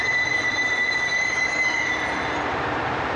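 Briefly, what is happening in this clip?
KiHa 189 diesel express train moving through a station.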